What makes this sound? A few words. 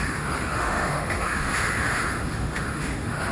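bird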